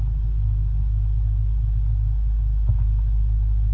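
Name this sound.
boat engine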